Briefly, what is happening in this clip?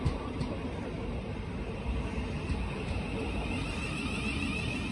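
Thameslink Class 700 electric multiple unit pulling into the platform and running past.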